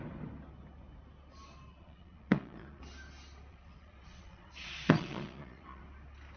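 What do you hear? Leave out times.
Fireworks display.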